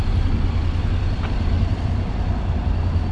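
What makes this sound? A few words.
motorcycle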